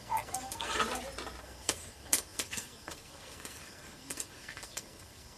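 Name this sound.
utensils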